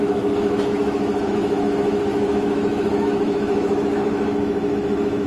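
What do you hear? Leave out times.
Steady machine hum that holds one unchanging pitch throughout.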